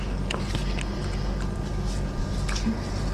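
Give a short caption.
Husky biting and gnawing on a whole pear.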